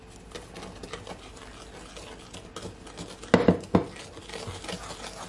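Wooden spoon stirring flour into a wet butter and sugar mixture in a glass mixing bowl: soft scraping and light tapping, with two louder knocks about three and a half seconds in.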